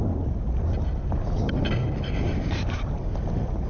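Wind buffeting the microphone: a steady low rumble, with a few faint ticks about two to three seconds in.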